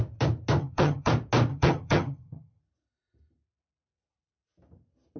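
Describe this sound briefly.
Ball peen hammer striking a rivet through the wooden plank laps of a dory hull, riveting the sheer strakes: a quick group of about six blows.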